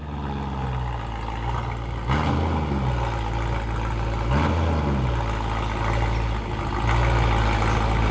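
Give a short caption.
BMW E92 M3's 4.0-litre S65 V8 idling with about ten quick throttle blips, each a sharp rise and fall in revs. A steadier, louder stretch of running comes before the last two blips.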